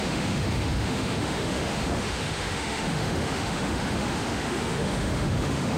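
Loud, steady roar of the Horseshoe Falls at Niagara, water plunging into the mist-filled gorge, with wind buffeting the microphone.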